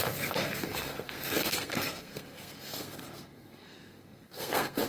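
Paper flour bag rustling and crinkling as a stuffed pepper's open end is dipped into the flour, for about two seconds, then a shorter rustle near the end.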